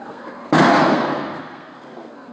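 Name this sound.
revolver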